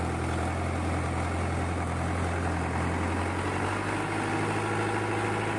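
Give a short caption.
Mitsubishi PS 120 truck diesel engine, fitted in a wooden boat, running steadily at idle.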